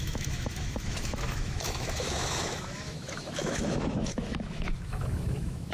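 Water splashing as a hooked bass thrashes at the surface beside a boat, loudest about three and a half seconds in, over a steady low rumble and scattered sharp clicks.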